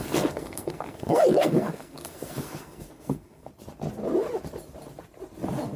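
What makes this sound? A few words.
zipper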